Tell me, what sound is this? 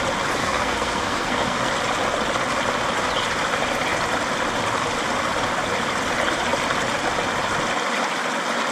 Sonidos de la Naturaleza
Sonidos de aves cantando